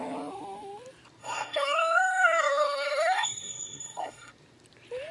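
Small terrier-mix dog howling: one long howl of about a second and a half that sweeps upward at its end, with shorter wavering howl notes before and after it.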